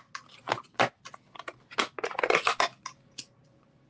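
Quick plastic clicks and taps from a clear acrylic stamp block being dabbed onto an ink pad and the plastic ink pad case being handled. The taps come thick and irregular, bunching together just before the end and stopping shortly before it.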